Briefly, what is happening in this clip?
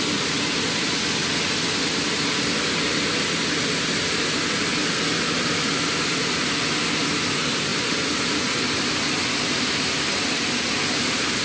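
FGD gypsum vacuum belt filter running: a loud, steady rushing hiss with a low machine hum beneath.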